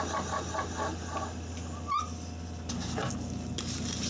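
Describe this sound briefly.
Worn radiator cooling fan motor from a 1994–97 Honda Accord spun by hand, its bad bearings giving a rhythmic rattle that fades as the fan coasts down.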